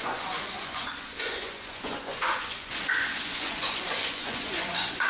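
Egg pancake frying on a flat griddle, a steady sizzle, with a few short scrapes and clinks of a metal utensil against the pan.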